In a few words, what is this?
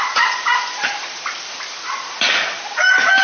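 rooster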